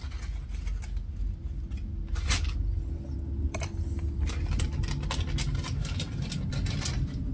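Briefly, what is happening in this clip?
Irregular scratchy rubbing and scrubbing with scattered light clicks, as lapped steel scope ring halves are cleaned of lapping compound by hand.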